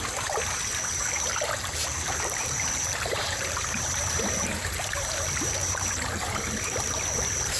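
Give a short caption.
Pond water trickling and lapping, with small splashes where catfish break the surface.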